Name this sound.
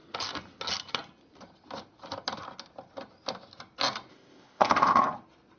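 ratchet wrench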